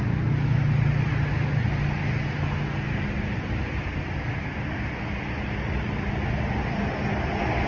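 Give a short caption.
Steady road traffic noise from vehicles crossing the bridge, swelling and easing as they pass.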